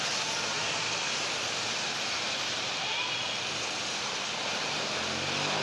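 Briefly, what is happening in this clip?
Busy street traffic with steady motor noise.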